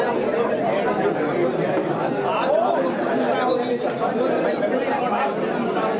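Many people talking at once: a steady, unbroken babble of chatter with no single clear voice.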